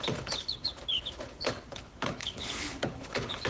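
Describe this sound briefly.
A brood of baby chicks peeping steadily: many short, high peeps overlapping one another, with scattered light taps and rustling underneath.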